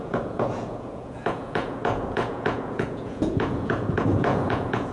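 Small hammer tapping tacks, a quick steady run of light sharp taps about three to four a second, with a brief pause about a second in.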